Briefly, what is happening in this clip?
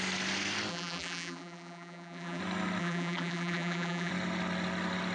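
Engine running with a steady, even-pitched hum.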